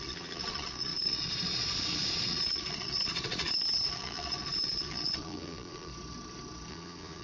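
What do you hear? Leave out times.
A steel-cutting twist drill boring into a thick steel plate on a drill press, squealing with a steady high tone as it cuts.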